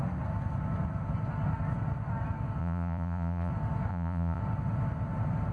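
Scania DC09 five-cylinder diesel of a Scania K280UB city bus running under steady load while climbing, heard from inside the passenger cabin as a steady low drone with a faint thin whine above it.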